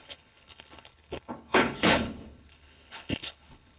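A metal baking sheet set down on a glass-top electric stove: three sharp knocks close together about one and a half seconds in, followed by a few light taps.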